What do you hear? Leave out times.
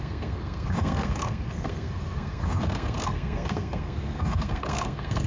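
Vintage Vespa scooter being kick-started: four hard kicks on the kickstart lever, each a short burst of the two-stroke engine turning over.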